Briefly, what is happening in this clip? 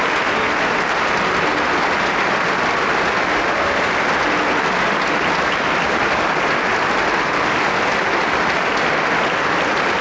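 Concert audience and orchestra players applauding steadily.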